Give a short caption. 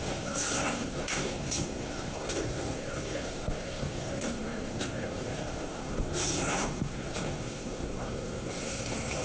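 Chopped onions sizzling in hot oil and butter in an iron kadhai, with a metal spoon scraping and clinking against the pan now and then as they are stirred.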